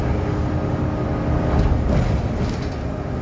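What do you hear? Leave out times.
Cabin noise inside a NefAZ 5299 city bus cruising at steady speed: a low engine and road rumble with a few steady tones above it and occasional faint rattles.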